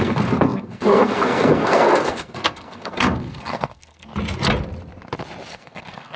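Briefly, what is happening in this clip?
Metal clanks and thunks as a pickup truck's tailgate is handled and a trailer coupler and its safety chains are worked at the hitch.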